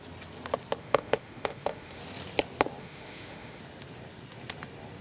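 An irregular run of sharp clicks and knocks, about ten in the first three seconds and two more a little before the end.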